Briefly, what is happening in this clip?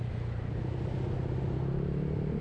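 Yamaha Mio Soul scooter's single-cylinder engine, built with a 58 mm piston and stock valves, running under way. The engine note rises and falls several times as the throttle is opened and eased.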